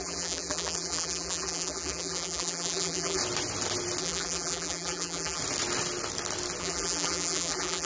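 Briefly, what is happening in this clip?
Stick (shielded metal arc) welding with a mild steel electrode on a 200 amp arc welder.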